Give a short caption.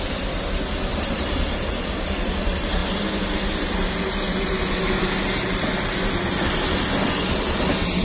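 Narrow-gauge steam locomotive hissing steadily as steam escapes, a loud even rush with no distinct exhaust beats.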